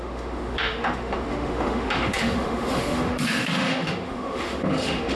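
Irregular short knocks and clatters, about seven in all, from a scoop and containers being handled while more ice or ice cream is added to a blender pitcher for a shake. A steady low hum runs underneath.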